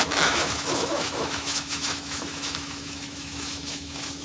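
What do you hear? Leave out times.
Gloved fingers scratching and crumbling a dry, hard compressed coco coir brick in a plastic tub.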